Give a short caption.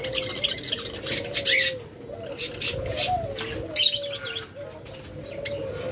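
Caged diamond doves cooing in low, wavering calls, with sudden bursts of wing-flapping as birds are caught by hand in the wire cage, and short higher chirps in between.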